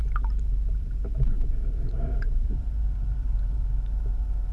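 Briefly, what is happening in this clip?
Underwater ambience picked up by a submerged camera: a steady, muffled low rumble with scattered clicks and knocks.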